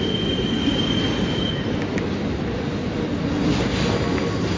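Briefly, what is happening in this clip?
Canadian National double-stack container freight train rolling through the tight curve of a rail cloverleaf, its wheels squealing against the rails over a steady rumble of passing cars.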